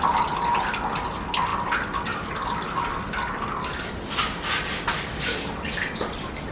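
Water draining off a sheet of soaked printmaking paper held up over a steel sink, drops dripping and spattering into the basin. The drops come thicker in the second half.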